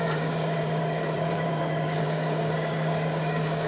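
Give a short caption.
Tower crane drive motors heard from the operator's cab.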